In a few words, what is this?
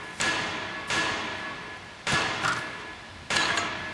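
impact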